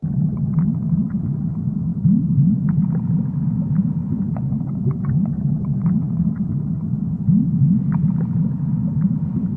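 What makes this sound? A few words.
guinea pig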